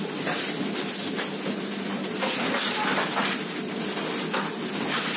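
Whiteboard duster rubbing marker off the board in a series of short, faint scraping strokes, over a steady low hum.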